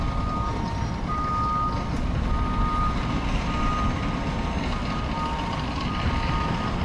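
Reversing alarms of construction machinery beeping: two alarms at different pitches, one higher and one lower, beeping repeatedly out of step with each other over a steady low rumble.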